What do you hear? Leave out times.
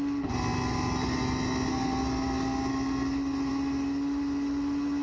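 Honda S2000's inline-four engine heard from inside the cockpit.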